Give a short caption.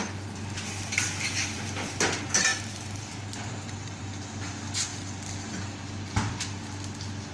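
Diced meat and peppers sizzling in a stainless steel sauté pan on a gas burner, with a metal spoon scraping and clanking against the pan and pans knocking on the range grate.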